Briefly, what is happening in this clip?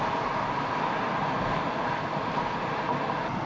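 MINI Cooper Convertible driving at a steady speed: engine and tyre drone with wind noise.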